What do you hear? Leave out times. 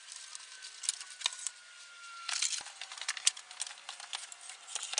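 Many quick small clicks, taps and light metallic clinks of hand work with a can-fed applicator gun, its trigger and fittings being worked and handled.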